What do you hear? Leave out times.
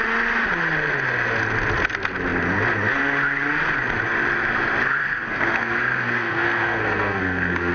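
Two-stroke gas engine of an HPI Baja 5B 1/5-scale RC buggy, heard from a camera on the car, revving up and down repeatedly as it drives.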